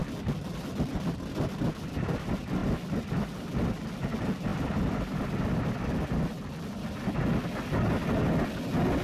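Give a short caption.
Kerala temple-festival fireworks (vedikkettu).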